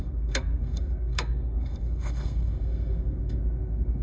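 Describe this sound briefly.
Truck diesel engine idling steadily as a low, even rumble heard from underneath the vehicle, with scattered sharp clicks and taps throughout.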